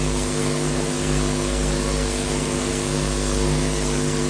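Steady electrical hum with an even hiss and no programme sound: the audio of the broadcast debate clip has dropped out.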